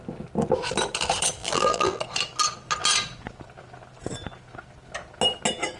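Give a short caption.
Empty glass canning jars, a metal jar lid and a stainless steel canning funnel being handled and set down on a wooden counter.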